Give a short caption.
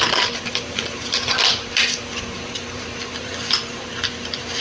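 Irregular light clicks and metallic clinks of small hard objects being handled.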